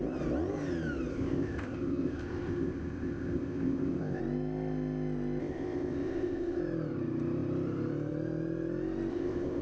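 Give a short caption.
Honda VFR400 NC30's V4 engine idling steadily.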